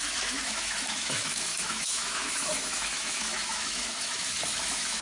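Steady rush of running water, as from a bathtub tap filling the tub, with a few faint clicks. It cuts off abruptly near the end.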